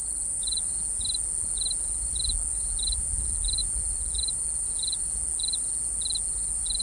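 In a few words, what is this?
cricket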